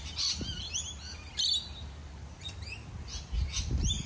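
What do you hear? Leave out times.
Small birds chirping over and over in quick rising notes.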